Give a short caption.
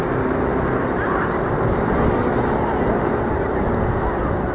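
Busy city street ambience: a steady wash of traffic noise with the voices of passers-by mixed in.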